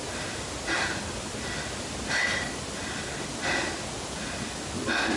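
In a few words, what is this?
breathing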